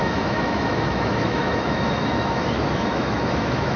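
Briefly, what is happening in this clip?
Beijing Subway Line 7 train running, heard from inside the car.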